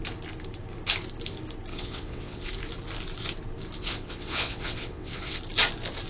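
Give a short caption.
Foil wrapper of a trading-card pack crinkling and tearing as it is ripped open by hand: an irregular run of sharp crackles and rustles.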